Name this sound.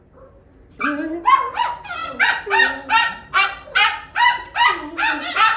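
dog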